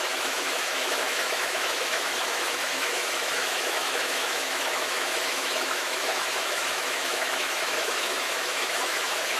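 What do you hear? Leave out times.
Stream of water running steadily in a cave: an even, unbroken rush of flowing water, bright and hissy with little low rumble.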